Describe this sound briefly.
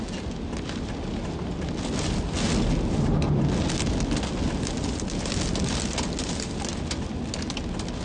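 Hurricane wind and wind-driven rain beating on a vehicle, heard from inside: a steady rushing hiss full of sharp ticks of drops striking the windshield.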